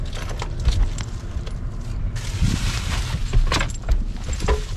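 Knocks, clicks and rustling from a camera strapped to a golden retriever puppy's harness as the dog moves over the truck's seats, with a loud thump about half a second in and a brief rustling hiss midway. A steady low rumble of the vehicle cabin runs underneath.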